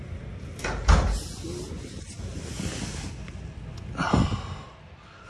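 Handling noise from a phone being moved about on bedding, with a heavy thump about a second in and a second noisy rush a little past four seconds.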